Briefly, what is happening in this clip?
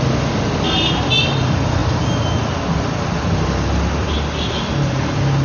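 Road traffic with car engines running steadily.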